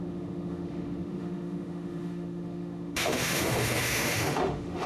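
Steady low hum from a JR 115 series electric train. About three seconds in it is cut across by a sudden loud hiss of compressed air being let out, lasting about a second and a half, and a shorter second hiss comes near the end.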